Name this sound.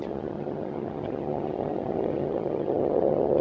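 snowmobile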